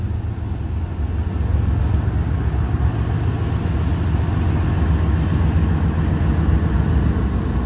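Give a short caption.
Norfolk Southern GE ES44AC diesel-electric locomotive.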